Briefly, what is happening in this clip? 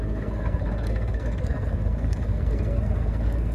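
JCB backhoe loader's diesel engine running steadily under load as the backhoe digs and swings its bucket.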